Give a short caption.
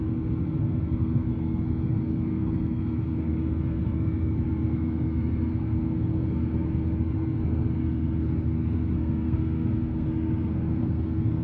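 Cabin noise of a Boeing 737-900ER's CFM56-7B turbofan engines at climb power, heard inside the cabin beside the wing: a loud, steady low drone with a constant hum tone running through it.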